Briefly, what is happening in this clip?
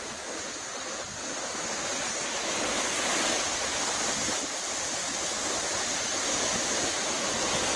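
Strong storm wind of about 40 mph with gusts near 60 mph rushing through palm fronds: a steady rushing noise that swells and eases with the gusts.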